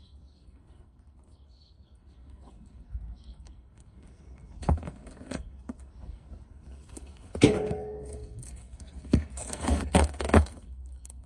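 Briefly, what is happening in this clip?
Metal bread hook and flat scraper knocking and scraping against the inside of a clay tandoor as baked loaves are pried off the wall and lifted out. It comes as scattered sharp knocks.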